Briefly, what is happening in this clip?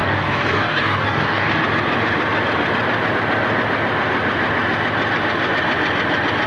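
Several Conrail diesel-electric locomotives coupled together, their engines running steadily with a low hum as the lash-up moves slowly along the track.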